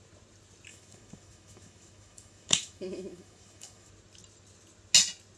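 A toddler eating pasta: two sharp clicks about two and a half seconds apart, with a brief vocal sound from her just after the first.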